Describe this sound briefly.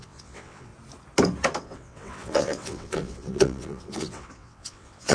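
Steel bar clamps clanking and knocking as they are slid into place and tightened by their handles, with a handful of irregular sharp metallic knocks.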